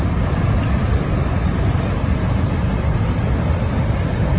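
The steady low roar of Niagara Falls: a continuous, even rumble with no separate events.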